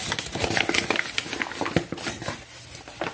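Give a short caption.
Flour being measured out for cookie dough: scooping, rustling and scraping of a measuring cup in flour.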